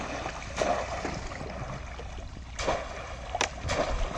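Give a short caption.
Water splashing and sloshing in repeated bursts as a bamboo fish trap is plunged into shallow water and worked by hand beside a wooden boat.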